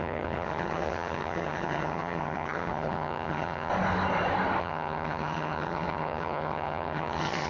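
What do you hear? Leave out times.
CAF FE-07 steel-wheeled metro train running along the track, heard from the driver's cab.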